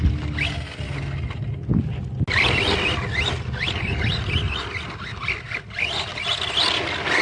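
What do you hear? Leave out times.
Brushless electric motor of a DHK Crosse RC monster truck whining up and down in pitch as it is throttled on and off, with the tyres spinning and scrabbling over loose dirt.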